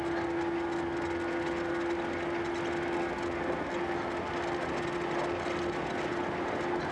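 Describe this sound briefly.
115 series electric train running, heard from inside the car: a steady rumble of wheels on rail, with a humming tone that climbs slowly in pitch as the train picks up speed.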